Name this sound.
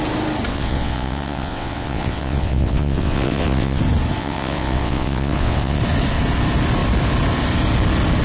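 motorcycle engine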